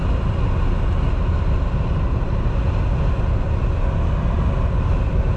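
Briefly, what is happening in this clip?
Semi-truck cab at highway cruise: a deep, steady drone of the engine and road noise, unchanging throughout.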